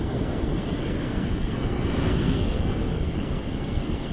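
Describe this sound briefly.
Wind rushing over the microphone of a camera carried by a paraglider in flight: a steady, low buffeting noise.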